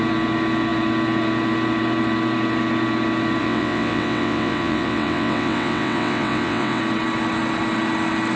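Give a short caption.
Bandsaw running steadily.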